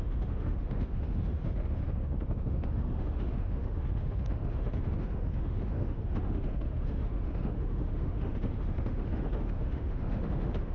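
Wind buffeting the microphone of a motorcycle being ridden: a loud, steady low rumble with no break.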